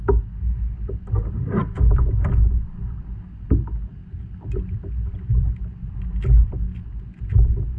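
Scattered knocks and clicks of a Spanish mackerel being handled and unhooked on a kayak deck, over a steady low rumble of choppy water against the kayak hull.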